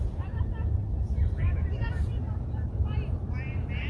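Distant, unintelligible voices of youth soccer players and onlookers calling out across the field, in short high-pitched bits, over a steady low rumble.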